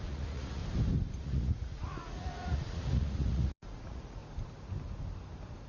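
Strong wind buffeting the microphone: a steady rushing noise with low, gusty rumbles that swell and fade.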